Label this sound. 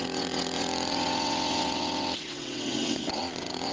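brush cutter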